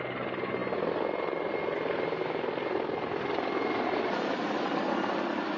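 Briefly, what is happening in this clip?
Military attack helicopter running: dense rotor and turboshaft engine noise.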